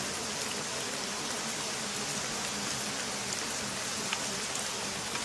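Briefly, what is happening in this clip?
Steady rain falling: an even hiss with scattered drop ticks, a few of them a little louder.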